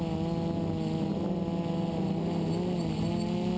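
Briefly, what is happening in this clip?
Electric motors and propellers of a DJI F450 quadcopter in flight, heard from on board: a loud, steady whine whose pitch dips and rises several times as the motors speed up and slow down.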